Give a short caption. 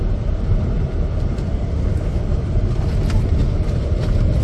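A vehicle driving, heard as a steady low road rumble with a few small knocks and rattles.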